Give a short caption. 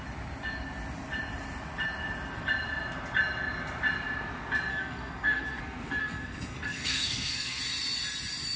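Amtrak passenger train of Amfleet coaches rolling past on electrified Northeast Corridor track.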